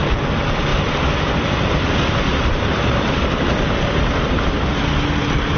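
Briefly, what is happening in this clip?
Volvo BM 350 Boxer tractor's diesel engine running steadily under load as it pulls a trailed Dronningborg D600 combine harvester, with the combine's threshing machinery clattering through the barley.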